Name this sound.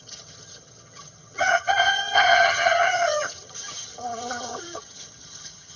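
chicken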